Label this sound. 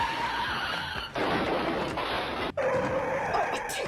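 tire squeal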